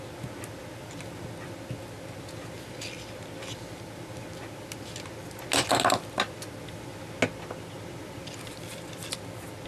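A quick cluster of small plastic clicks and clatter about five and a half seconds in, with a few lighter ticks around it: a plastic glue stick being handled and set down beside the paper pieces.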